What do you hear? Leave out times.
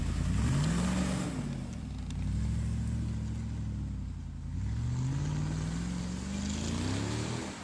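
Mercedes G500's V8 engine revved hard again and again as the 4x4 claws through deep snow ruts, the pitch climbing and dropping several times.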